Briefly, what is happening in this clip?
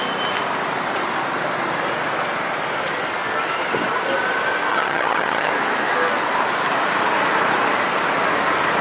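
Steady city street traffic noise: motorbikes and cars running along the road, with a few faint brief high tones.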